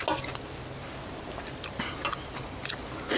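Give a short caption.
Close-up eating of doenjang noodle soup with beef brisket: chewing, sharp clicks, and several loud slurps of noodles.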